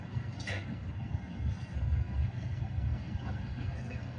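Freight train of tank cars and covered hoppers rolling steadily over a railway bridge: a low, uneven rumble of wheels on rails, with one brief sharper sound under a second in.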